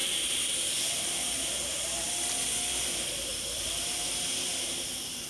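A steady rushing hiss of blowing air that starts abruptly and fades near the end with a faint falling whine.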